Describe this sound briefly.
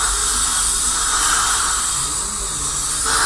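Steady hiss of dental suction and an ultrasonic scaler's water spray during teeth scaling, swelling and easing several times as the tip moves around the teeth.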